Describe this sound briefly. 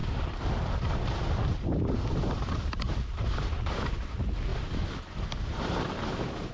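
Wind buffeting the microphone of a skier's camera during a fast descent, with ski edges scraping and hissing over firm, wind-packed snow.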